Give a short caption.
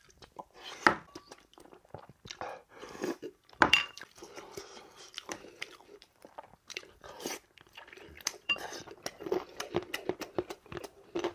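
Close-up eating sounds: chewing and crunching of food, with sharp clicks now and then of a spoon and chopsticks against ceramic bowls.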